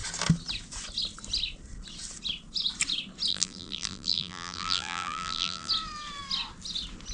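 Birds chirping repeatedly in short high notes, with one longer drawn-out call from about four and a half to six and a half seconds in.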